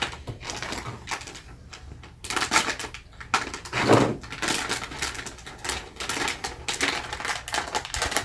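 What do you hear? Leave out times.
Small plastic snack packet crinkling and crackling in the hands as it is pulled and torn at to get it open, with a dense, irregular run of crackles.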